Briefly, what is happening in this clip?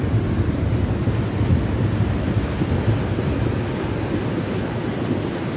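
Muddy floodwater rushing down a swollen arroyo after heavy rain: a steady, loud rush of water.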